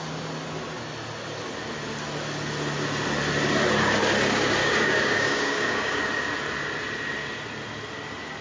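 A vehicle passing by: a rushing engine and road noise that grows louder to a peak about three and a half seconds in, then fades away.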